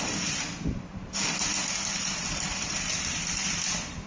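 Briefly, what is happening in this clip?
Electric arc welding on a dump truck's steel door.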